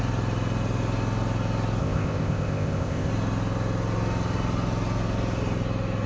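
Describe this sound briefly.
John Deere X300R lawn tractor engine running at a steady pitch while the tractor pushes snow with its front blade.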